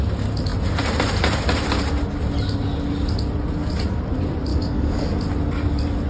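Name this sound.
kite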